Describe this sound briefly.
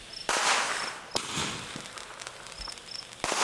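Fireworks going off.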